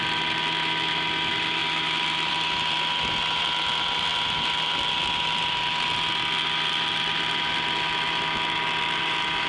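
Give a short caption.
10 hp Evinrude two-stroke outboard motor running steadily at speed under load, pushing the boat along, heard close up. The engine note holds even with no change in throttle.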